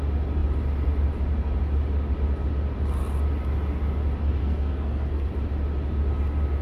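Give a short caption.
Steady low rumble of downtown city ambience, with a faint thin steady hum over it.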